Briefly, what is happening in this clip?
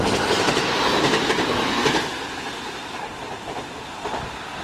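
JR 701-series electric train passing close by, its wheels clattering over the rail joints.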